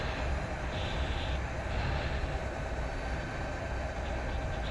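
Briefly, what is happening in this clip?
Harley-Davidson LiveWire electric motorcycle accelerating.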